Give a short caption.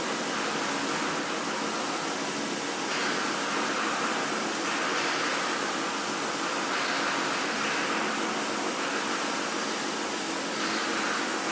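CNC plasma cutter's torch cutting steel plate, a steady loud hiss.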